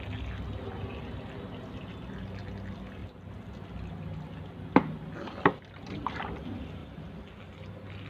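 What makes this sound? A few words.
pouring water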